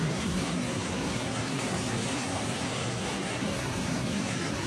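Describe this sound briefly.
Freight train hauled by a DB electric locomotive passing through.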